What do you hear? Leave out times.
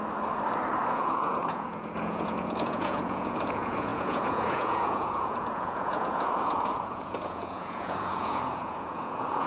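Road traffic heard from a moving bicycle: steady road and wind noise, with cars and motorcycles going by and faint engine tones rising and falling as they pass.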